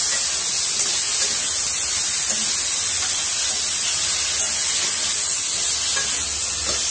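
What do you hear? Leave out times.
Freshly washed button mushrooms sizzling in hot oil in a steel kadai, a steady high hiss, while a spatula stirs them.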